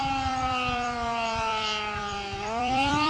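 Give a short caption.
Canadian-built Federal Signal Model 2 civil defense siren sounding the attack signal.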